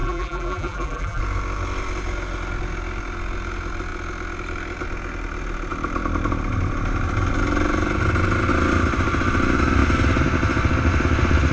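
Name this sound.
dirt bike engine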